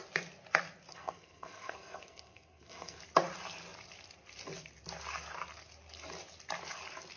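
A steel spoon stirring thick curd rice in a stainless steel pot, in irregular strokes, with scrapes and knocks against the pot's side; the sharpest knock comes about three and a half seconds in.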